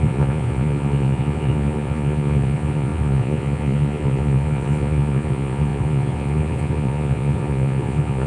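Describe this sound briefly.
A car's engine and road noise heard from inside the cabin while driving: a steady low rumble.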